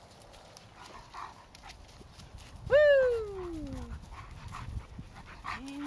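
A dog in rough play gives one loud, long whining yelp that jumps up and then slides down in pitch, about halfway through, followed near the end by a short, lower whine.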